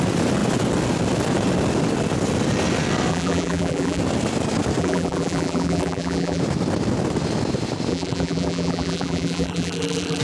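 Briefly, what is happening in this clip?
Sport motorcycle running hard on a race track, heard from onboard: a dense, steady rush of wind and engine noise.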